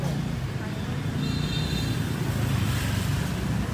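Street traffic: a steady low rumble of motorbike and car engines going past, with a voice trailing off at the very start.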